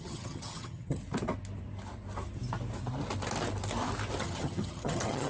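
Cardboard box and packing pieces rustling and knocking as hands rummage through them, over a low steady hum.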